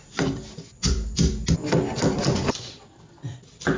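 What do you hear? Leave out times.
Cleaver chopping on a thick wooden chopping block while cutting a red onion: a run of irregular knocks, several in quick succession.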